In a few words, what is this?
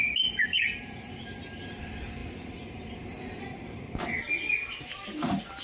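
bird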